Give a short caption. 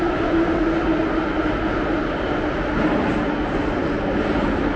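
St. Petersburg metro train running loud in the station, its motor whine falling slowly and steadily in pitch as the train slows.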